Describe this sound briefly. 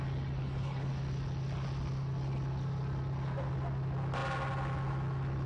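Loud, steady low mechanical drone under a rushing noise.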